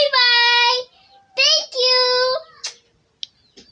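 A young girl's voice singing two long held notes at the same pitch, each about a second long, with a short gap between them. A couple of small clicks follow near the end.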